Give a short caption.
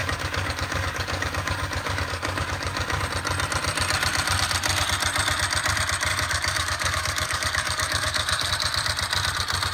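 Ducati Monster S4's L-twin engine.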